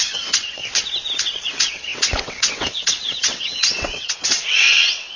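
Male superb bird-of-paradise in courtship display: sharp clicks about two to three a second, with a wavering high warble running through most of it and a short rasping burst about four and a half seconds in.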